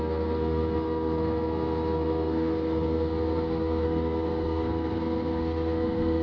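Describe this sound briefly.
Motorboat engine running steadily under load while towing, with water and wind noise underneath.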